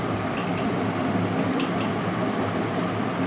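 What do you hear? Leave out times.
Steady background room noise.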